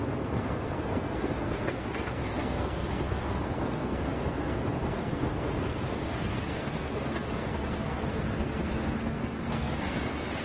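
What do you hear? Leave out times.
Truck engine running steadily to drive the Ace lugger hoist's hydraulics as it lifts and tips a loaded container, a rumbling hum with a faint steady tone.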